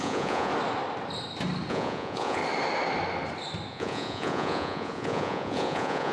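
Squash rally: the ball cracking off rackets and the court walls, a sharp hit every half second to a second, each echoing in the court. Short high squeaks of sneakers on the wooden floor come between the hits.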